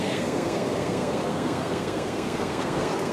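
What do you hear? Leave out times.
Ocean surf breaking and washing in over the shallows of a beach, a steady rush of water.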